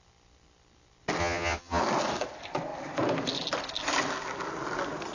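Skateboard wheels and trucks rolling and scraping on concrete, loud and harsh on the camcorder microphone, for about four seconds, with a sharp knock about two seconds in and another near the end.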